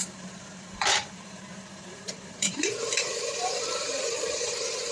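Two sharp knocks of a knife on a plastic cutting board. Then the metal lid of a pressure cooker clicks as it is lifted off, and the chicken browning in the open cooker sizzles steadily.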